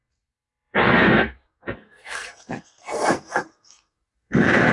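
Two loud, short puffs of breath, about a second in and near the end, from someone straining to pull a tight white vinyl cover over a foam cushion insert. Between them are soft rustles and scrapes of the vinyl being worked over the foam.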